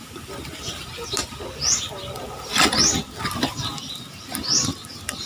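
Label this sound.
bird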